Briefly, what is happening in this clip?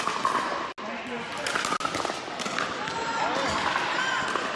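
Pickleball rally in a large indoor hall: sharp pops of paddles striking the plastic ball and the ball bouncing on the court.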